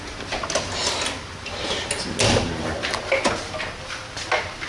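Drawers of a steel Craftsman tool chest being slid open and shut, with a sharp knock about two and a half seconds in and a few lighter clicks and clatters as tools are searched through.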